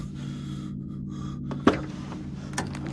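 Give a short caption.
A low, steady soundtrack drone of held tones.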